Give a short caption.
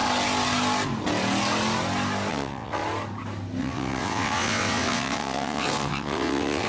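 A car's engine revving hard up and down repeatedly over a continuous hiss and squeal of spinning tyres, as in a burnout or donuts.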